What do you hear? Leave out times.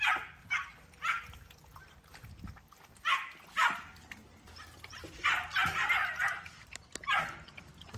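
XL American Bully puppies barking and yipping in short bursts.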